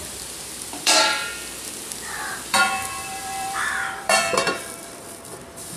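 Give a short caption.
Raw banana slices sizzling in oil in a nonstick frying pan as they are stirred with a wooden spatula.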